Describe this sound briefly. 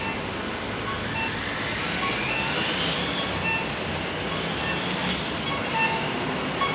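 City street traffic noise.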